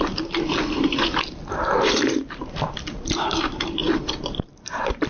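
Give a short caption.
Close-miked eating sounds: chewing pork back ribs, kimchi and rice.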